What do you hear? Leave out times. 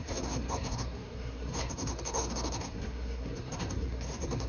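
Faber-Castell Pitt Graphite Matt HB pencil scratching faintly on gray sketchbook paper in short, repeated hatching strokes.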